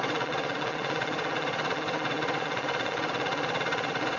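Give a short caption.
8mm film projector running steadily, its motor and film mechanism making a constant hum and whirr with several fixed tones.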